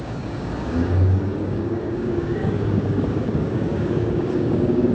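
Low, steady engine hum of a motor vehicle, getting louder about a second in and holding.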